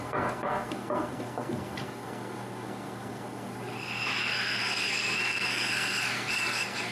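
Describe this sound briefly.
A quick run of sharp metallic clicks.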